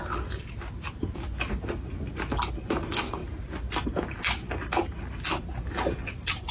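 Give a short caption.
A person chewing crispy deep-fried pork leg (crispy pata) close to the microphone: a steady run of sharp, irregular crunches, some much louder than others.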